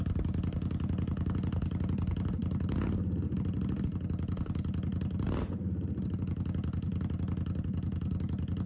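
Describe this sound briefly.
Indian Scout Rogue's 1133 cc V-twin running straight-piped, with no silencers on the headers.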